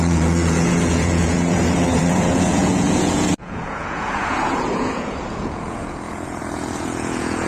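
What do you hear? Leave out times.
Decorated Isuzu buses' diesel engines running as they drive past, with road traffic noise around them.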